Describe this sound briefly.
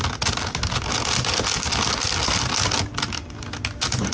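Stickerless plastic megaminx being turned quickly by hand: its faces click and clack in rapid runs with brief pauses.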